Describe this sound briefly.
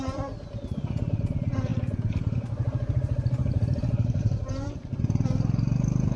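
Motorcycle engine running while riding over a rough gravel road.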